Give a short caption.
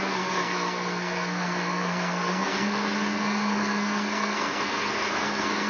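Countertop blender motor running, blending a milk smoothie.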